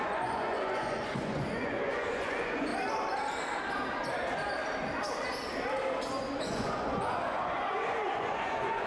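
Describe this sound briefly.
Live gym sound of a basketball game: a basketball bouncing on the hardwood court amid indistinct crowd voices, echoing in a large hall.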